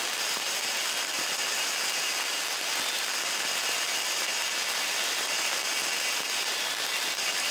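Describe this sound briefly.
Heavy rain falling steadily, a dense patter of drops.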